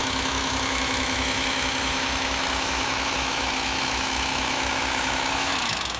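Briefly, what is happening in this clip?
Bubba lithium cordless electric fillet knife running steadily, its reciprocating blades cutting a walleye fillet off its skin.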